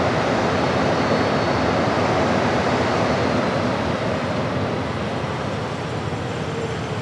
Recorded with a Zoom H6 in MS recording mode.